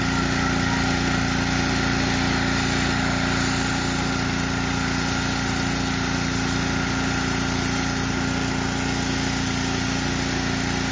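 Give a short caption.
Small gasoline engine of a pressure washer running steadily.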